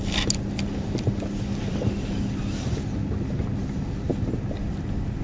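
Spinning reel's bail clicking shut about half a second in, just after a cast, over a low steady rumble with a faint hum.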